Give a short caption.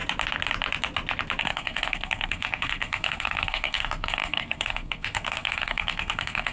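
Fast continuous typing on a QK65 custom mechanical keyboard with Gateron Box Ink Black linear switches lubed with Krytox 205g0, GMK keycaps and an aluminium plate. A dense stream of keystrokes is broken by four brief pauses.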